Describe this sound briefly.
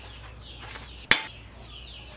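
About ten sharp, irregular knocks as the wooden handle of a heavy knife, its hot tang just burned into it, is struck down on a wooden stump to seat the tang. Birds chirp steadily underneath.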